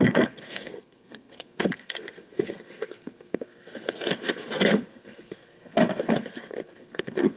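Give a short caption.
Cardboard shipping box being handled and opened by hand: irregular scrapes, rustles and crinkles of cardboard and tape, with a few sharper knocks.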